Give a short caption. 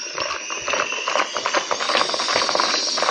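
Plastic toy playset's spinning top whirring, with a steady hiss and rapid small clicks and rattles.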